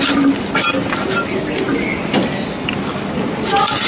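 Meat being cut by hand on a bonti, a fixed curved floor blade. A few faint clicks and knocks come about a second and a half apart, with some soft handling noise near the end.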